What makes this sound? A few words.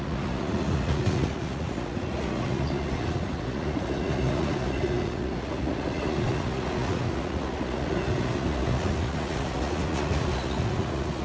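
freight train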